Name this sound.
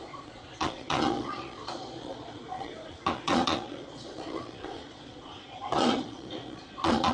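spatula on pot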